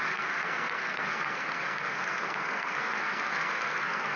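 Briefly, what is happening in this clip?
Audience applauding steadily.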